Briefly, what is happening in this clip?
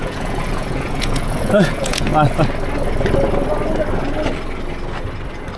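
A jeep engine idling, a steady low running sound.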